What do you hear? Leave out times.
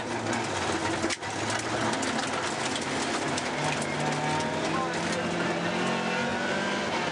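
Rally car engine running hard inside the cabin.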